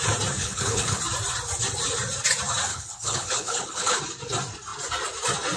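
Charcoal stick scrubbed back and forth over drawing paper in a run of short, scratchy strokes, laying in a dark background tone.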